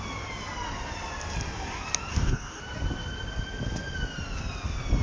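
Emergency vehicle siren wailing in a slow sweep, its pitch falling, rising again about one and a half seconds in, then falling, over steady city traffic rumble with two louder low rumbles about midway and near the end.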